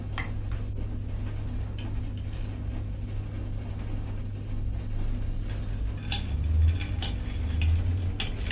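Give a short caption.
Stainless-steel colander and bowls knocking and clinking as blanched cauliflower is drained and moved into an ice water bath.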